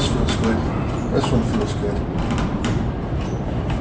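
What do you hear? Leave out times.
Light clicks and knocks of hands working on a plastic planter seed hopper and its meter fasteners.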